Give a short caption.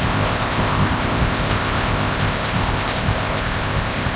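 Heavy rain falling steadily on concrete-block rooftops, an even, unbroken hiss.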